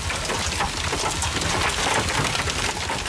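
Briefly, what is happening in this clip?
Heavy rain mixed with hail pelting the vehicle, heard from inside the cab: a dense, steady patter of countless small impacts over the rush of the downpour.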